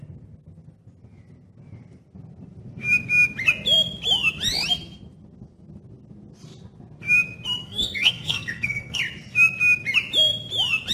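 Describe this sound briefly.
Oriental magpie-robin (kacer) singing in three bursts of quick, clear whistled phrases whose notes slide up and down.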